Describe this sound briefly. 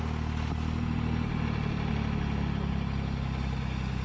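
New Holland 3630 TX Plus tractor's three-cylinder diesel engine running steadily at about 1200 rpm under load, driving an eight-foot super seeder.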